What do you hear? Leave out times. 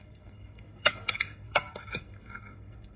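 Metal forks and spoons clinking and scraping against plates and bowls during eating: irregular sharp clinks scattered throughout, over a low steady hum.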